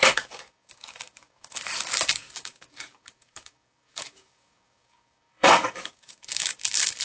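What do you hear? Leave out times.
Cardboard hanger box of trading cards torn open with a few sharp snaps.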